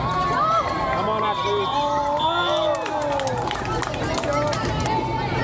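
Volleyball players and people courtside calling out during a rally on an outdoor court, over background chatter from other courts. Several sharp taps come in the middle, fitting the ball being played.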